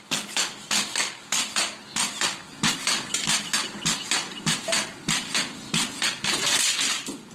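Pogo stick bouncing on concrete: a steady run of sharp clacks, about three a second, each time it lands. The loudest clack comes near the end, and then the bouncing stops.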